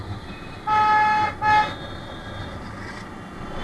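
A vehicle horn honks twice in traffic, a steady beep of about half a second followed at once by a short one, over steady road noise.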